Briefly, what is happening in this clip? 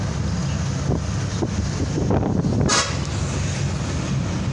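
A vehicle driving on a road, with a steady low engine and road rumble. Vehicle horns toot several times over it.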